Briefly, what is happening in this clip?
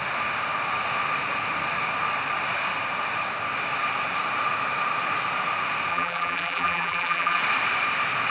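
F-16 Fighting Falcon's jet engine running at ground idle, kept running for hot-pit refuelling.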